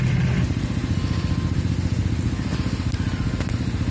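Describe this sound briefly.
A small engine running steadily.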